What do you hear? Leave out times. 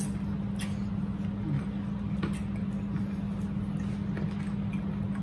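Eating sounds.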